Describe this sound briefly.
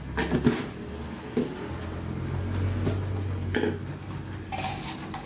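A metal pot of vegetables boiling, bubbling steadily, with scattered clicks and knocks of metal against the pot.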